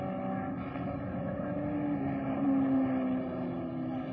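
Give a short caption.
A 1960s open-wheel racing car's engine running hard, its pitch sliding up and down as it takes corners and changes gear.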